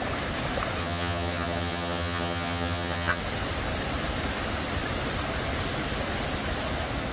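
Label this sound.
stream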